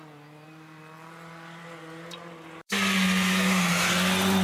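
A Saab 99 rally car's engine fading as it drives away, then a louder Opel Kadett rally car's engine coming close and passing, its pitch dropping sharply near the end as it goes by.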